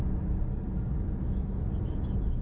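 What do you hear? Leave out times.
Car driving along a road.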